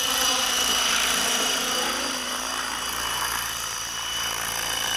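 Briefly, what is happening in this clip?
Electric 600-size RC helicopter (HK600GT with a 1200KV brushless motor) in flight: a steady high motor-and-gear whine over the rotor hum.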